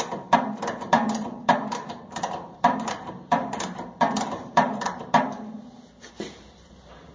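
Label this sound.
ratchet wrench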